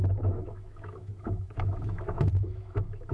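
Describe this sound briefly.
Kayak being paddled hard through choppy water.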